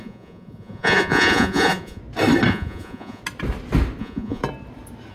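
Enameled cast-iron Dutch oven lids being handled on their pots: two loud bursts of scraping and rattling starting about half a second in, then a few sharp clinks of lid against rim, one of them briefly ringing.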